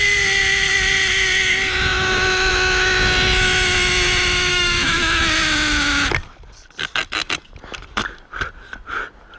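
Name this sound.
zipline pulley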